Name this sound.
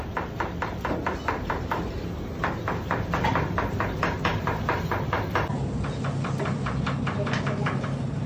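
knife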